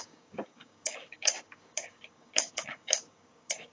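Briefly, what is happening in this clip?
Computer keyboard typing and mouse clicks: irregular keystrokes in short clusters.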